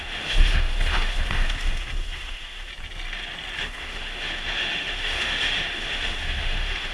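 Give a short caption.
Wind buffeting the microphone over the rumble and rattle of a Trek Remedy mountain bike rolling fast down a loose gravel and dirt trail. There are a few sharp thumps from bumps.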